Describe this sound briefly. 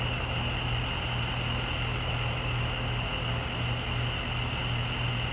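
CSX diesel freight locomotive idling steadily while the autorack train stands still, a constant low hum.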